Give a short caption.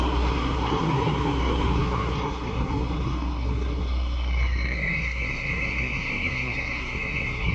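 Alstom Coradia LINT 54 diesel railcars rumbling steadily as one pulls out.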